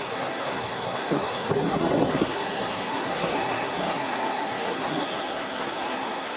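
Boeing 737-800's CFM56-7B turbofan engines running at taxi power: a steady whine over continuous rumbling noise, with a louder surge of rumble about one and a half seconds in.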